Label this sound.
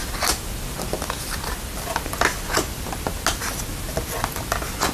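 cards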